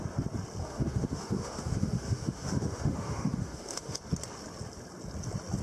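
Wind buffeting the microphone in uneven gusts over a steady high hiss, with a few short clicks about three and a half seconds in.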